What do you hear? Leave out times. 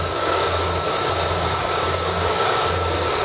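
Motorboat engine running steadily underway, a constant drone with a thin steady whine over it, and wind on the microphone.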